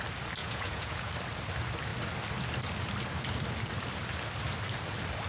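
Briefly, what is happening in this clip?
Steady rain falling, with many separate drops ticking over a low, even rumble.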